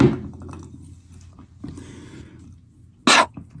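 A man's brief non-speech vocal sounds: a sudden one at the start that fades over about half a second, a faint breath about two seconds in, and a short sharp one near the end.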